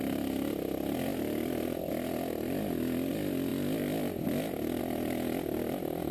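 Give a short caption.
Husqvarna TE single-cylinder four-stroke dirt bike engine, heard from the rider's helmet, running continuously and rising and falling in pitch as the throttle is opened and closed.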